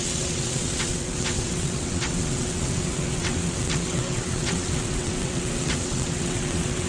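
Paint-booth ventilation fans running with a steady rushing and a constant hum, over the hiss of a gravity-feed spray gun laying colour onto a car hood. A few faint ticks come through the noise.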